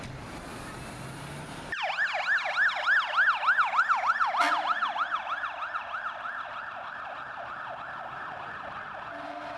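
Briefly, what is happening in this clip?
Fire truck sirens over diesel engine and traffic noise.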